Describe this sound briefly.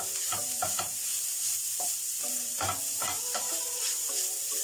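Wooden spatula stirring and scraping shredded chicken around a non-stick frying pan, with irregular scrapes and taps against the pan over a steady sizzle of the chicken frying.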